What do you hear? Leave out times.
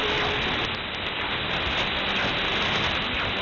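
Shortwave radio static from a WiNRADiO WR-G31DDC receiver tuned to 4810 kHz in upper sideband: a steady, loud rushing hiss with faint traces of a weak, unidentified station underneath.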